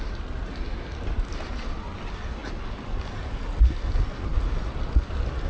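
Wind buffeting the microphone, a low rumble that swells and dips unevenly, loudest a little under four seconds in.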